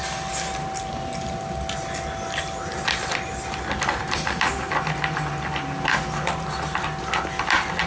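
A small dog eating dry kibble from a plastic bowl: irregular crisp crunches and clicks, sparse at first and more frequent in the second half, the loudest near the end, over a faint steady hum.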